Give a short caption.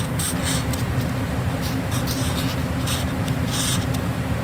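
Permanent marker writing on a paper worksheet.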